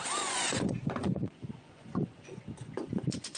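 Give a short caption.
Cordless drill/driver driving screws through a small steel hinge into pine, its motor whining up and winding down in several short bursts.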